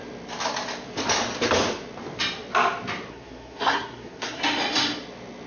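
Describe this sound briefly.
Irregular clattering and knocking of kitchen objects being handled, some hits with a short clinking ring, about a dozen in all.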